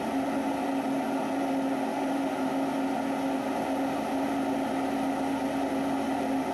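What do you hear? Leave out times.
Glassworking bench torch flame burning steadily: an even rushing noise with a steady low hum running through it.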